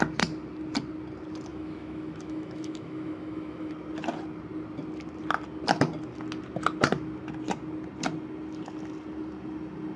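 Glossy white-glue slime being squeezed and stretched by hand in a glass bowl, giving irregular wet clicks and pops, over a steady low hum.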